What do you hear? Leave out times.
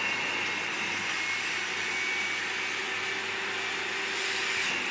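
Thomas washing vacuum cleaner running steadily, its upholstery nozzle drawn in strokes across a fabric chair seat to suck out water. The pitch of the suction shifts slightly with each stroke.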